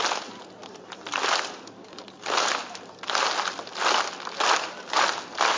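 Large audience applauding in swells of clapping, irregular at first and then coming about twice a second.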